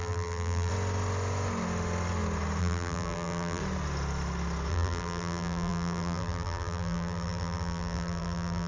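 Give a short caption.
Pettibone PM245 wheel loader's engine running as the loader drives forward and back.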